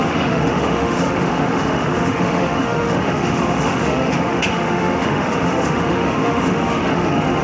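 Airliner cabin noise in flight, from a seat beside the wing-mounted turbofan engine: a steady rush of engine and airflow with a faint steady hum. A single brief click sounds a little past the middle.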